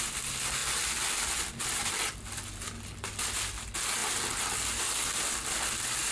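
Packaging being unwrapped by hand: continuous crinkling and crumpling of wrapping, with a short lull about two seconds in.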